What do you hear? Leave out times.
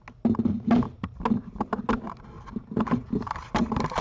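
A mother cat and her kittens shuffling about on a fleece bed in a box.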